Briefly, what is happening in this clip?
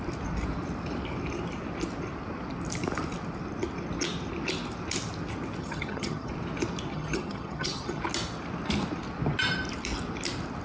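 Close-miked eating sounds of a person eating biryani rice and chicken curry by hand: quiet chewing.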